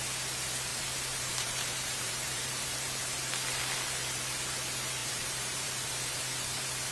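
Steady hiss like static, with a constant low hum underneath. It stays even throughout, with no blast or impact heard.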